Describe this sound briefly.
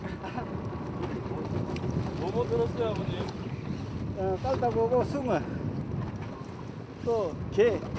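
Steady low wind rumble on the microphone on an open fishing boat.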